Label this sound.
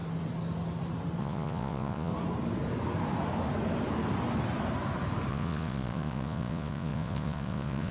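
traffic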